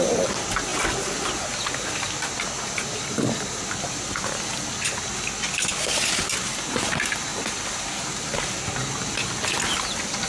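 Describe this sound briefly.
Scattered soft clicks and knocks from handling tools and a wooden board.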